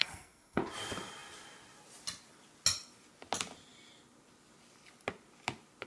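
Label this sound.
dishes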